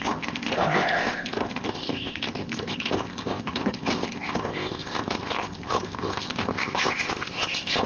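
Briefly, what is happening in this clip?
Piglets rooting and chewing with their snouts in the dirt.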